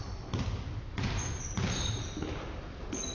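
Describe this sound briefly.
Basketball dribbled on a hardwood gym floor, bouncing in a steady run with echo from the hall.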